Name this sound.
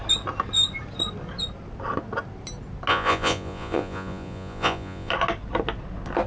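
drill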